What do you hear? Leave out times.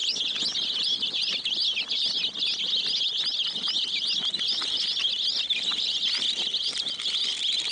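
A large group of baby chicks peeping without pause, many high cheeps overlapping at once.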